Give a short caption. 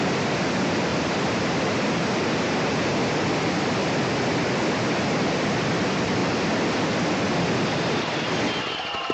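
Large angle grinder with a 9-inch grinding disc cutting through an Accrington brick, slicing it into thin slabs: a steady, unbroken grinding noise.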